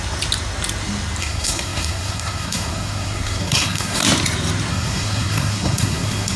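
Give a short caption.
Forks and a spoon clicking against metal trays and a glass bowl as food is picked up.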